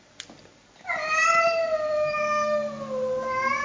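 A cat yowling: one long, drawn-out call starting about a second in and lasting about three seconds, its pitch sagging slightly toward the end. It is the threat yowl of a cat facing off with another cat.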